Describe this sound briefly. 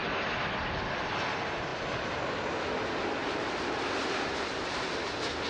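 Airbus A330-300's Rolls-Royce Trent 700 turbofans on landing approach, passing low overhead.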